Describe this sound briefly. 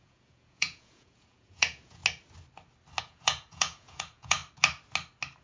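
Kitchen knife chopping a crumbly bubble bar into small pieces on a marble board, each stroke a sharp click of the blade through the bar onto the stone.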